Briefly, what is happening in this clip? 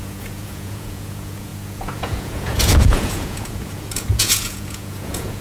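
Hands handling split-shot pots and tackle on a pole rig-tying board.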